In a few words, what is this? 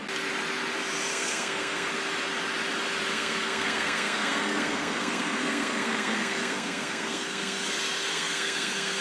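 hot air station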